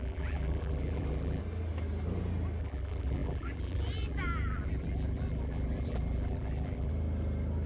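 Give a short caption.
ATV (quad bike) engine running steadily, with a low, even drone heard from aboard the machine.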